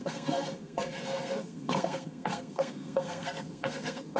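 A wooden spoon stirring and scraping red curry paste around a nonstick frying pan of hot oil, in uneven scraping strokes with light knocks against the pan.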